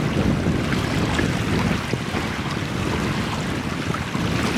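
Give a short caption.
Small waves lapping and washing up a concrete slipway, with wind buffeting the phone's microphone in a steady low rumble.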